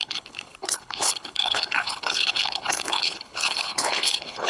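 Fabric rustling and scraping against a body-worn camera's microphone as the wearer moves and turns: a dense run of irregular scratchy crackles.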